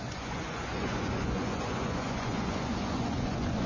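Floodwater rushing through a washed-out road in a steady, even torrent, growing a little louder over the first second or so.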